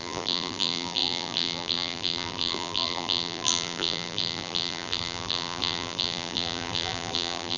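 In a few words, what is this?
animal call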